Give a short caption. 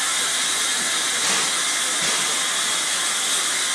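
Steam locomotive hissing steam steadily.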